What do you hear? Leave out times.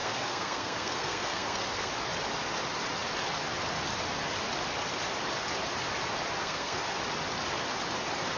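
Heavy downpour: a steady, even hiss of torrential rain falling and splashing.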